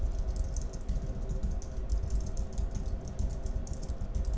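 Fast typing on a computer keyboard: a quick, irregular run of key clicks.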